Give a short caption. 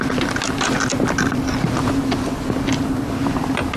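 Footsteps on a rocky mountain trail.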